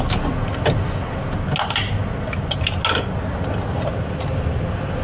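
A few light clicks and taps from a plastic engine-oil bottle being handled at the engine's oil filler while oil is poured in, over a low steady hum.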